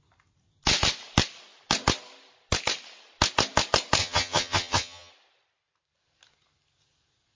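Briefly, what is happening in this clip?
Mossberg Blaze-47 .22 LR semi-automatic rifle being fired in quick strings: about four shots, two short pairs.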